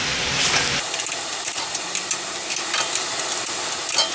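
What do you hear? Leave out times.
Ratchet of a torque wrench clicking as cylinder head bolts are tightened. A few separate clicks come first.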